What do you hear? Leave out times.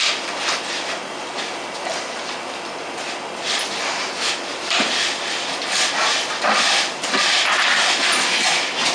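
A dog's tube toy clattering, knocking and rolling on a lino floor as a German shepherd noses and paws it about, in bursts of rattling knocks with quieter stretches between.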